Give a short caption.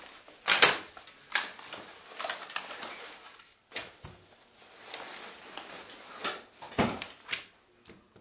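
Hasty rummaging through things on an office desk and in a bag: rustling and objects being shifted and knocked about.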